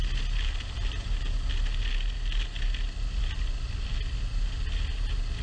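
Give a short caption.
Motorcycle engine running steadily at road speed, mixed with heavy wind rush over the microphone.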